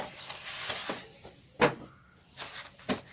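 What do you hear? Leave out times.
Cardboard and styrofoam packaging handled by hand: boxes rubbing and scraping as they are slid apart and opened.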